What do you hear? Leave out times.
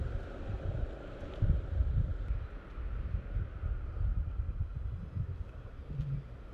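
Wind buffeting the microphone in irregular low rumbling gusts over a steady outdoor background hum.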